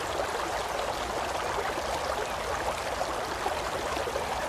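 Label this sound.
river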